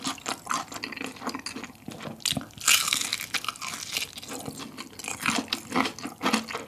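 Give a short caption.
Close-miked wet chewing, slurping and lip-smacking of glass noodles in thick spicy tteokbokki sauce wrapped around fried chicken.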